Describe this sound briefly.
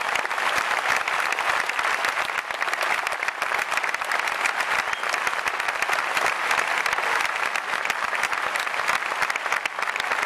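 Audience applauding steadily, a dense even sound of many hands clapping.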